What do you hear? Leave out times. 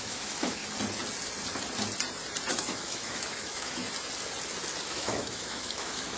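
Steady rushing hiss of churned water and spray along a fishing boat's side, with a few irregular thuds as tuna land on the wooden deck chute.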